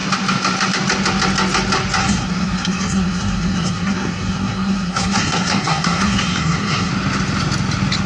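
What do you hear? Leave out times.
Diesel engines of Komatsu earthmoving machines, a D31P bulldozer and PC200 excavators, running under work with a steady mechanical drone.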